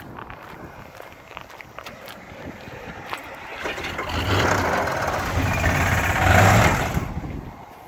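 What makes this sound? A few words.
truck engine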